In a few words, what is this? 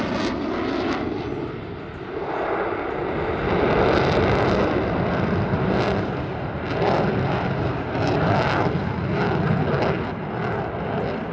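jet engine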